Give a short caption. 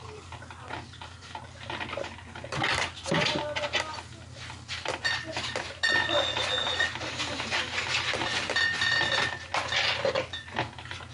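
A cat pawing and scrambling about in a cardboard box: scattered knocks, scrapes and rustles of cardboard.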